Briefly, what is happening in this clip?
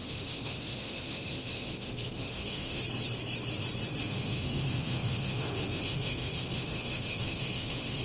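Cicada calling: a continuous, high-pitched, fast-pulsing buzz.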